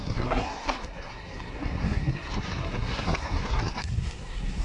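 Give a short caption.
Mountain bike running down a rough bike-park trail: frame and chain clattering with many small knocks over bumps, under a steady rush of wind noise on the microphone.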